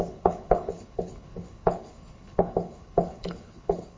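Marker pen writing on a whiteboard: a quick run of short strokes and taps, with a brief pause a little past halfway.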